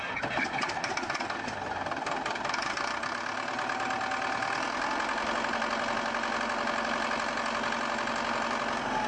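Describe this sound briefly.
Diesel engine starting up.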